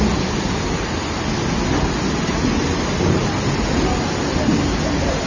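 Steady, even rushing noise of heavy rain falling.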